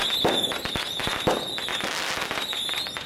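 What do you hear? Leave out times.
A long string of firecrackers going off in rapid, irregular pops, with a few heavier bangs among them.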